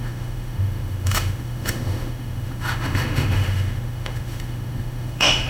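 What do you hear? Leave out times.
Light clicking and scraping of a thin pry tool worked around the seam of an iPhone 8 Plus.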